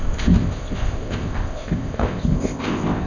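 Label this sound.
footsteps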